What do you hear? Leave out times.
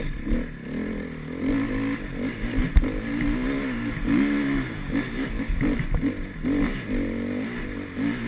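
Enduro dirt bike engine heard from the rider's helmet, revving up and down constantly as it is ridden over a rough trail, with knocks and rattles from the bike over bumps.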